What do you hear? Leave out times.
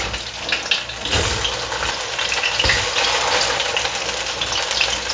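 Fritters of chopped green chilli and shallot frying in hot oil in a stainless-steel wok.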